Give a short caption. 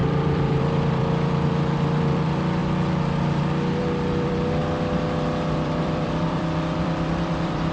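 Supercharged, fuel-injected 427 Chevy big-block V8 in a V-drive race boat running hard at steady high revs, heard close from on board.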